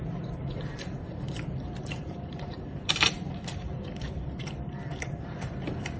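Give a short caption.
A man biting into and chewing a fried chicken leg.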